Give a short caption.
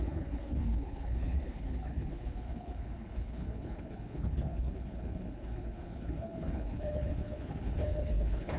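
209-series electric train's GTO-thyristor VVVF inverter whining as the train brakes, several tones falling in pitch as it slows, over the rumble of the wheels on the rails.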